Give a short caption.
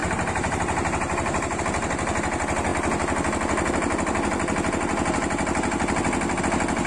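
Vegetable washing machine running: a loud, steady, fast mechanical rattle.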